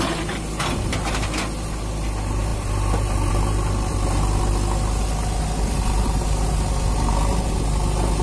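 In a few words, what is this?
backhoe loader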